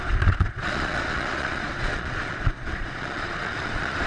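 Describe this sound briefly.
Wind rushing over the microphone of a rider-mounted camera during a fast mountain-bike descent, with tyres rattling over loose slate and gravel. Low thumps come as the bike hits bumps.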